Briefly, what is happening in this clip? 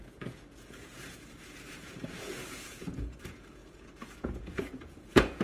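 Cardboard box and plastic packaging rustling and crinkling as a sparkling water maker and its bottle are slid out of the box. Two sharp knocks as items are set down on the countertop.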